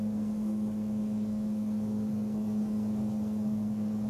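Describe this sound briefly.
Spray booth fan running with a loud, steady hum, under the hiss of a spray gun laying silver metallic base coat.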